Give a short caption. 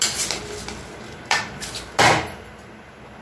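A few sharp metal knocks and clinks as a vessel of soaked seeraga samba rice is tipped against the rim of a pressure cooker of boiling water.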